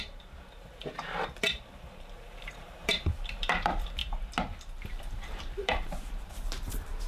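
Hand-cranked Victorio food strainer being turned, its auger squishing hot cooked nannyberries through the screen with irregular clicks, knocks and squelches. The berries are pretty hard to run through.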